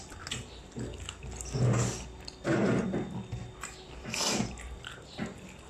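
Close-up eating sounds: chewing and mouth smacks from eating dhido and sukuti by hand, with a few short louder mouth sounds about two and three seconds in.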